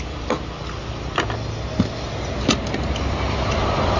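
Four sharp clicks and knocks of eating and tableware as a person drinks from a bowl and sets it down on the table, over a steady low background rumble.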